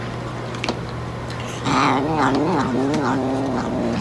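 Longhaired mixed-breed cat giving one long, low, wavering yowl, starting about two seconds in, as it is held down and syringe-fed medicine.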